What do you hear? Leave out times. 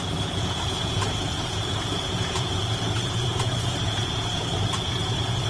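Pot of water at a rolling boil on a gas stove, a steady bubbling.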